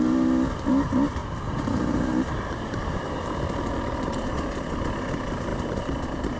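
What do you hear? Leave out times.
Husqvarna 300 two-stroke enduro dirt bike running on a rough trail.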